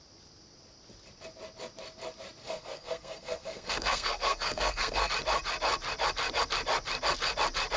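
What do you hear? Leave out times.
Wooden-framed bucksaw cutting through a log in quick, even back-and-forth strokes, the blade rasping through the wood.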